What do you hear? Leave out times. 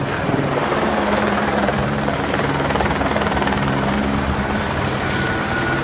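Helicopter flying overhead at night: a steady drone of engine and rotor.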